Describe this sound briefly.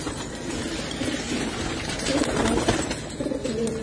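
A flock of domestic pigeons cooing, many low coos overlapping without a break.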